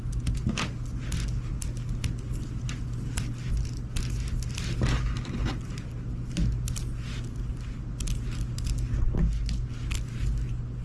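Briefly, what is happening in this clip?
Plastic spiral springs twisted, rubbed and squeezed between fingers on a wooden tabletop: dense small clicks, rattles and scrapes.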